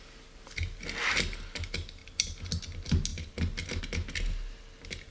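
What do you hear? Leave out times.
Quick light clicking and clattering of the small anodized aluminium suspension parts of an RC car chassis as it is handled and its corners are pressed by hand.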